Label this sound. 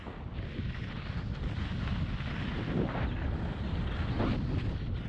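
wind noise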